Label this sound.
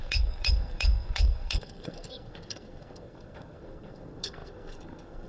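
hammer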